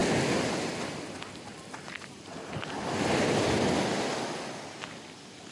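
Small sea waves washing up on a shell-and-pebble beach, the surf swelling and fading twice, about three and a half seconds apart, with wind on the microphone and a few faint clicks.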